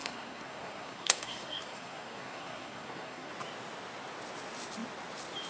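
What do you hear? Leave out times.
A dog rummaging among fallen branches in dry leaf litter, faint.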